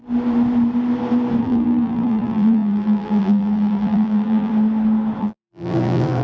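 Lamborghini Aventador SV's V12 running loud at steady revs as the car drives past, its note creeping slightly higher. The sound cuts out twice, and after the second break a different engine is heard, its pitch falling.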